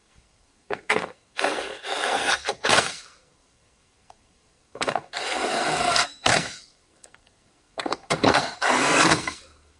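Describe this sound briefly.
A few knocks.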